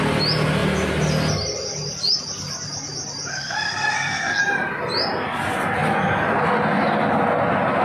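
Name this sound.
rooster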